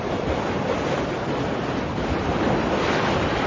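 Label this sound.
rushing noise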